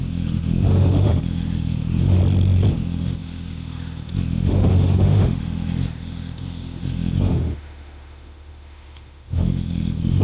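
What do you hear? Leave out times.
Hummingbird wing hum.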